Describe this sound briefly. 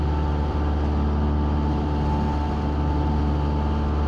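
Steady drone of a light aircraft's piston engine and propeller, heard from inside the cabin: a constant low hum with higher tones above it and no change in pitch.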